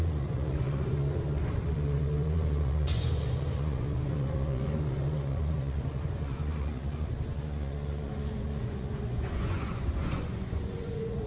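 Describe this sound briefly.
Inside a New Flyer D40LF diesel transit bus under way.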